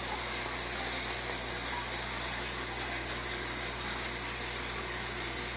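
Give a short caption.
Aquarium filter and water circulation running steadily: a continuous watery rush with a low hum underneath.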